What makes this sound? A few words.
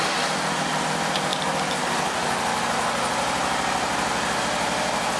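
motorcycle engine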